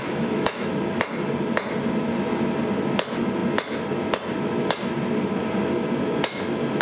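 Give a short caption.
Hand hammer striking a red-hot longsword blade on an anvil, with a ringing tone hanging on between blows.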